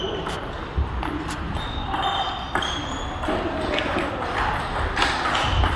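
Table tennis multiball practice: plastic balls knocking off rubber paddles and bouncing on the table, a sharp click every second or so at an uneven rhythm.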